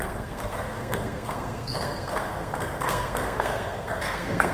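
Table tennis balls clicking off bats and tables during rallies: a quick, uneven series of light knocks, with one sharper, louder click near the end.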